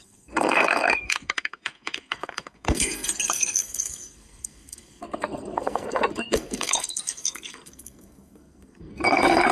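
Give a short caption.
Glass wine bottles tumbling down concrete steps, clinking and knocking against each step with a ringing glassy chime. The clatter comes in about eight separate runs with short pauses between them.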